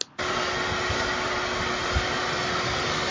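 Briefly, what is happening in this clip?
Vacuum cleaner running steadily, its hose sucking up dandelions from a lawn.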